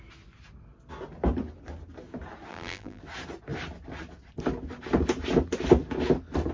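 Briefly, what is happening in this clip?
Household items being handled, shifted and wiped down with a cloth while cleaning.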